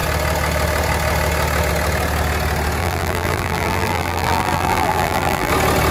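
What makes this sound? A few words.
diesel engine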